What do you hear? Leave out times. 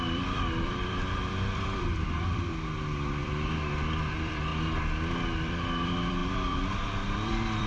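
2016 Yamaha YXZ1000R's inline three-cylinder engine running as the side-by-side is driven, heard from inside the cab, its pitch rising and falling with the throttle.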